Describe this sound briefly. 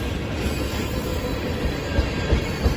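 Freight train of tank cars rolling past: a steady low rumble of steel wheels on rail.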